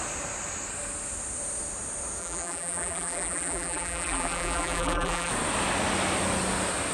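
Insects, likely cicadas, shrilling in a steady high drone, while the rumble of an approaching 383 series electric limited-express train grows gradually louder through the second half.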